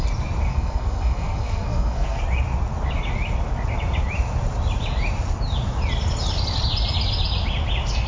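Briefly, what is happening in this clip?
Small birds chirping and singing over a steady rushing background noise.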